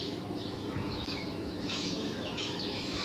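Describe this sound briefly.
Small birds chirping in the background, with a few sharp clicks of fingernails pinching nits out of hair.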